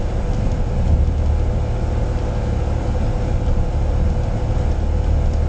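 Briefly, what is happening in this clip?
Volvo B5LH hybrid double-decker bus on the move, heard from inside on the upper deck: a low rumble of drivetrain and road that swells and eases, under a steady hum.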